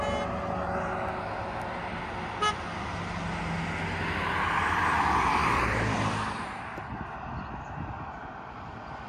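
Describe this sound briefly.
A tractor-trailer's diesel engine drones, its tone slowly falling as the truck drives off.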